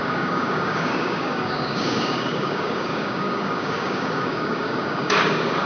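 Steady background noise of a gym floor, with one sharp knock about five seconds in.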